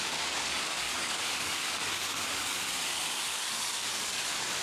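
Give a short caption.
Steady hiss of rain and tyres on a wet city road.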